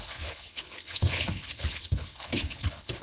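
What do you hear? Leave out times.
Maremma sheepdog puppies about three weeks old scuffling and play-fighting: paws and claws scrabbling on a blanket and against cardboard box walls.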